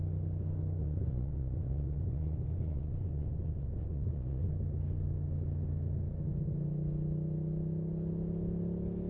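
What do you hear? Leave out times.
Ducati motorcycle engine running under way with a steady low rumble of wind and road.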